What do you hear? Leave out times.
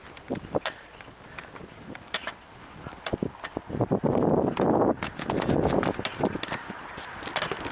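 Bicycle riding uphill, heard from the moving bike: irregular rattles and clicks from the bike and camera over the road surface.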